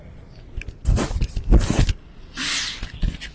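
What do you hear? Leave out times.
Rubbing and rustling right on a handheld recording microphone as it is moved through a crowd.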